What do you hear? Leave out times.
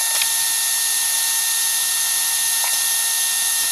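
Sandblast cabinet's blast gun running: a steady hiss of abrasive media blasting paint off pressed-steel toy parts, with scattered sharp ticks of grit and metal knocking.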